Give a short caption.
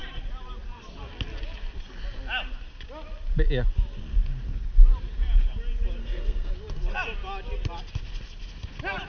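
Outdoor five-a-side football play on artificial turf: players shouting and calling across the pitch, with several dull thuds of the ball being kicked, over a steady low rumble on the microphone.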